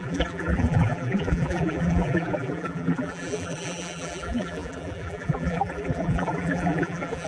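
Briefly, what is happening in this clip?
Scuba breathing heard underwater.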